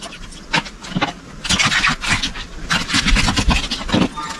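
Small clicks, scrapes and light knocks of hard marron (freshwater crayfish) shells being handled on a wooden chopping board and in a tub of water, busiest in two patches about two and three-and-a-half seconds in.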